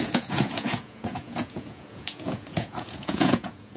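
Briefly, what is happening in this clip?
Scissors cutting along the packing-tape seams of a cardboard box, with tape tearing and cardboard scraping in irregular bursts.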